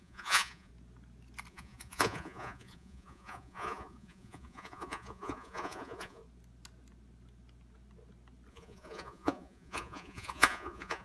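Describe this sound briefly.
3D-printed plastic eNABLE Phoenix v2 prosthetic hand being handled.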